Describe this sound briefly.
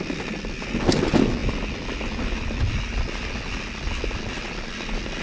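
Mountain bike riding on a dirt trail: wind rushing over the camera microphone and tyres rolling over the ground, with a few sharp knocks and rattles as the bike goes over bumps.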